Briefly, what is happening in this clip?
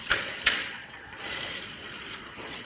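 Juki industrial lockstitch sewing machine running a short burst of stitching through shirt fabric.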